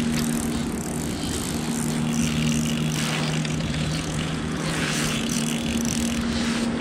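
Pedal-driven kayak moving through calm water: water washing and fizzing along the hull over a steady low hum.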